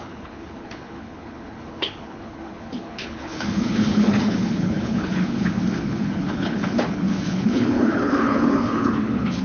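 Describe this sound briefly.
A steady kitchen hum with a few light metal clinks of a ladle on a wok.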